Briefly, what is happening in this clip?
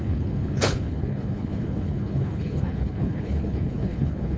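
Steady low rumble and rolling noise of an electric passenger train running, heard from inside the carriage.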